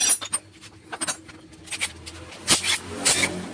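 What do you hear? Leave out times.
Metal tools working the bolts of a motorcycle's right-side engine cover: sharp clicks and clinks of a wrench and ratchet on the bolts, with a few short bursts of a cordless impact wrench.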